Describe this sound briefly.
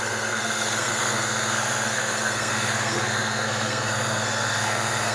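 Ursus C-385 tractor's six-cylinder Perkins diesel engine running steadily under load while pulling a plough.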